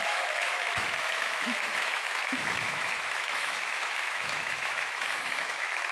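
Audience applauding steadily, thinning a little towards the end.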